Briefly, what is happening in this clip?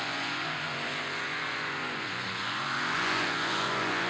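Modified-class 950 kg pulling tractor's engine running at full throttle under load during a pull.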